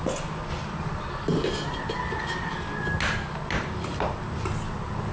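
Stainless steel mixing bowl knocking against the steel bowl of a stand mixer as it is tipped to pour: a few light clicks, then three sharp metallic knocks about half a second apart a little past the middle.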